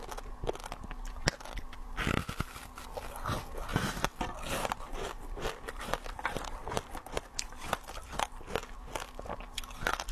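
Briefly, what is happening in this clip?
Foam ice being bitten and chewed: a dense run of crisp crunching and crackling bites.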